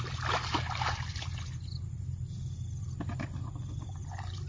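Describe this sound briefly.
Water sloshing and trickling, with scattered small splashes over a steady low hum.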